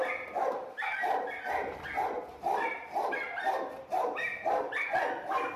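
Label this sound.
dog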